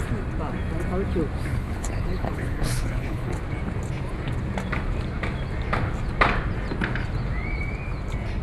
Bihu Park, Taipei City - Walking through the park
Walking through the park, Traffic Sound, Construction noise, Take a walk, Buskers
Binaural recordings
Taipei City, Taiwan